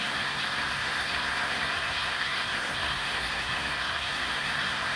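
HO scale model freight train running along the track: a steady mechanical whir from its wheels and locomotive drive gears.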